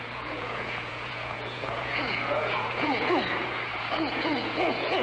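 A steady low hum under a hiss, with indistinct overlapping voice-like sounds coming in from about halfway through.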